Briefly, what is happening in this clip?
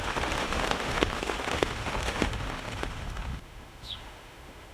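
Heavy rain pouring down in a steady, dense hiss with a low rumble.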